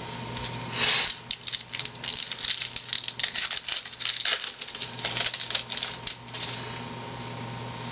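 A Topps baseball card pack's wrapper torn open with one sharp rip about a second in, followed by a few seconds of crinkling and rustling of the wrapper and cards.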